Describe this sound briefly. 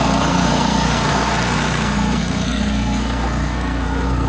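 Small motorboat's engine running steadily, heard from on board the boat.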